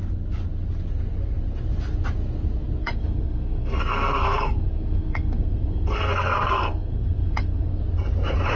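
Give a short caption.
Metal clatter from an open toaster oven with a knife blade on its wire rack.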